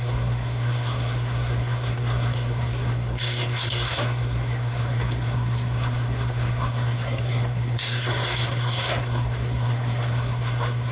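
Silicone spoon stirring and scraping a thick cocoa, sugar, butter and milk mixture in a stainless steel pot, with two louder bouts of scraping against the pot, about four seconds in and again around eight to nine seconds. A steady low hum runs underneath.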